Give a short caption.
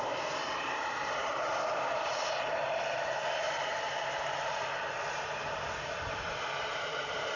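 Turbine engine and rotor of a giant-scale model AH-64 Apache helicopter in flight: a steady turbine whine with the blades' chop.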